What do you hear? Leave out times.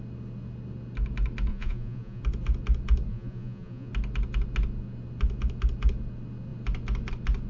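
A Gateron Yellow linear mechanical keyboard switch, lubed with Krytox 205g0, pressed repeatedly on one key.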